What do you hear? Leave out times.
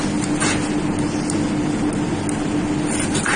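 Kitchen knife cutting a tomato on a wooden cutting board.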